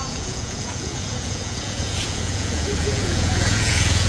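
A motor vehicle's engine rumbling close by, growing louder through the second half as it draws near, with faint voices in the background.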